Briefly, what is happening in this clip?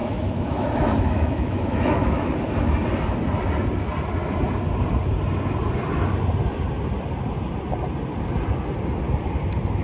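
Steady wind rumble on the microphone of an open boat, with water washing against the hull.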